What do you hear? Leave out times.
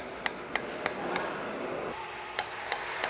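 Light hammer taps on an Allen wrench set in the gear ball housing clamp bolts of a progressive cavity pump, a metal-on-metal tap with a short ring.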